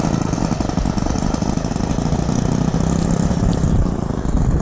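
Twin Laser 120 four-stroke glow engines of a large RC P-38 Lightning model running steadily as it taxis away over grass, the sound dimming slightly as it moves off.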